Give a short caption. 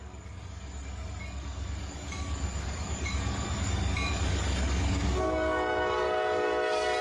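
Freight train of three diesel locomotives and covered hoppers passing close by, its engines running with a deep steady rumble under the wheel noise. The lead locomotive's multi-note air horn sounds four separate blasts.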